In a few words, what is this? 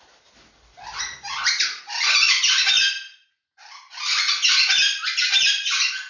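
parrot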